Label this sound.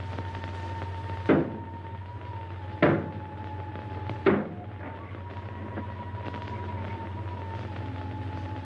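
gunshot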